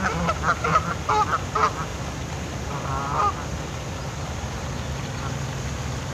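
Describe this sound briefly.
Canada geese calling.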